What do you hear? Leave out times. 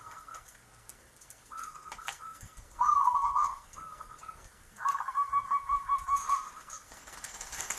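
Zebra dove (perkutut) cooing.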